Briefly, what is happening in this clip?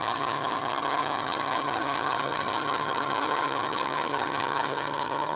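OO gauge model diesel locomotive's ESU LokSound 5 DCC sound decoder playing a diesel engine through its speaker, mixed with the model's own running noise.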